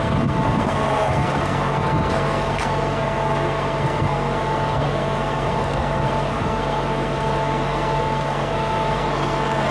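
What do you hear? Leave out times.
Class 390 Pendolino electric express sounding its horn in short stepping notes as it nears.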